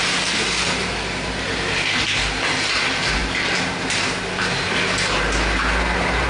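A bag of flour being handled and rustled, with a few short clicks and knocks against the counter.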